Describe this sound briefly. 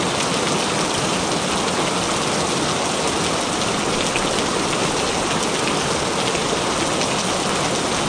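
Heavy rain falling steadily: a dense, even hiss with individual drops faintly standing out.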